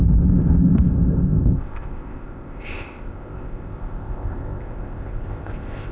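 Car engine and road noise heard from inside the cabin while driving: a steady engine drone for the first two seconds, then it eases off to a lower rumble.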